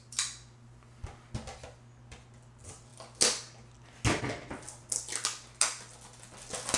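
Cardboard trading-card blaster box being handled and torn open: a string of irregular scrapes, rips and sharp crackles, the loudest about three and a half and four seconds in.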